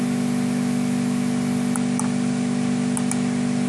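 Computer mouse button clicked twice, each click a sharp press-and-release pair. A steady low hum runs underneath.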